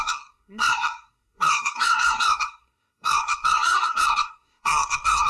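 RedBone short-reed goose call blown in clear-air clucks, imitating a Canada goose: quick high squealing notes, each cut off sharply by a tongue stop, in five runs of several notes separated by short pauses.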